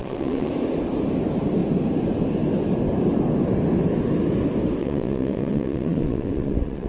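Surf washing onto the beach with wind buffeting the microphone, swelling louder about half a second in and then holding steady.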